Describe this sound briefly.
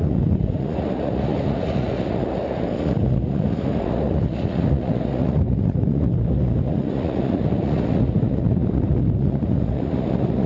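Wind buffeting the microphone of a camera carried by a skier moving fast downhill: a loud, steady, low rumble.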